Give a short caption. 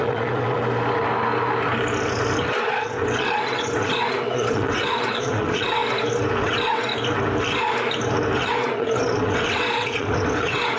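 Drill press running with a 2-1/8 inch hole saw boring through a wooden board.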